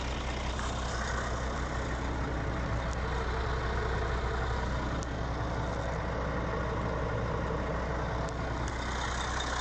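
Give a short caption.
Scania R450 Euro 6 truck's straight-six diesel idling steadily.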